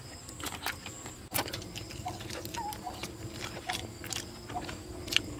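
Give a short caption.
Close-up mouth sounds of someone eating fruit: wet chewing and lip-smacking clicks, irregular and sharp.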